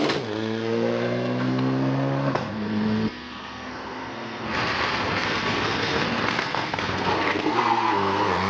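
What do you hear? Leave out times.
Rally car engines at full throttle, climbing in pitch and dropping back again and again as they change gear, in several passes cut together with sudden breaks between them.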